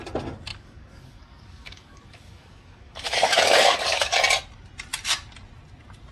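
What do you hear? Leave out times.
Metal hand tools and bolts clinking against each other and the engine: scattered sharp clinks.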